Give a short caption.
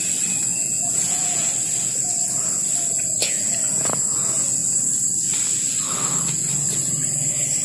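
Steady, high-pitched drone of an insect chorus.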